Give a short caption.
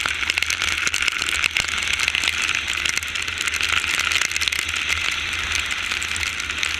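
Steady rushing noise of wind and rain, with tyres on wet asphalt, heard from a motorcycle riding in the rain, and a low rumble underneath.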